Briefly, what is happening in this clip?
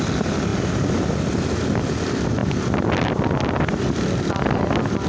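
Steady wind rumble on the microphone mixed with a vehicle's engine and road noise, recorded from a moving vehicle, with a few brief knocks.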